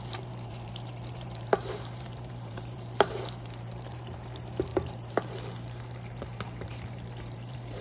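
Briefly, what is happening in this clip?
Lamb chops simmering in a thick sauce in a skillet: a faint sizzle broken by scattered sharp pops and spits, over a steady low hum.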